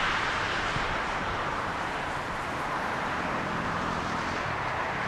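Jet engines of an easyJet Airbus airliner, a steady rushing noise that eases off slightly over the first couple of seconds.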